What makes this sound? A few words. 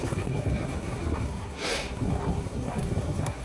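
footsteps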